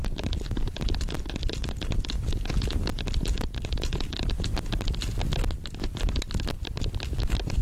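Handheld camera carried by a person sprinting: a fast, uneven run of knocks from footfalls and the camera jostling in the hand, over a low rumble of wind buffeting the microphone.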